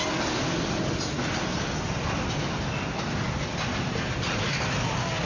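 Freight train derailing: covered hopper cars grinding and crashing off the rails with a heavy, steady rumble. Sharp crashing impacts come near the end.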